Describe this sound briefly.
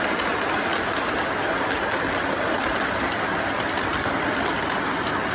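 Model freight train rolling past on its track: a steady rumble of the wheels and motor with rapid, irregular clicking as the cars run over the rail joints.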